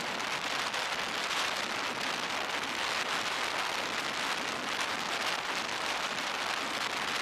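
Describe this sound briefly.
Steady, loud rush of wind buffeting the microphone on a moving snowmobile, mixed with the running snowmobile's engine and track.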